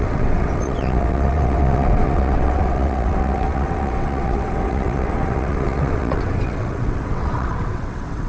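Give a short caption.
Car driving, heard from inside through a dashcam.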